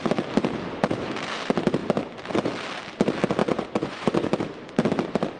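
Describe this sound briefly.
Professional aerial fireworks display: a dense barrage of shells launching and bursting in rapid, overlapping bangs and pops.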